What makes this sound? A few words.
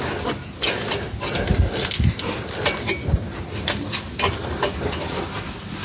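hand tools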